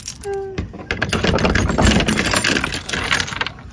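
Metal chain and padlock rattling and jangling as a wooden shed door is unlocked and opened: dense clattering that starts about a second in and lasts about three seconds.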